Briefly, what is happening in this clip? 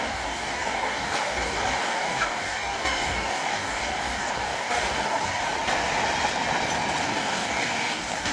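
Empty freight wagons rolling past: a steady rumble of wheels on rail, with irregular sharp clicks as wheels cross rail joints and a steady high metallic ringing from the wheels.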